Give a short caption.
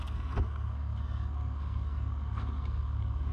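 Steady motor hum on a bass boat, with knocks and clunks on the deck as a small bass is handled.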